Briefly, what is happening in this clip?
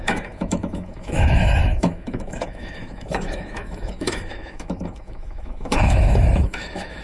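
Irregular light metallic clicks, knocks and rattles of hands working on parts inside a gas range's burner box during its installation.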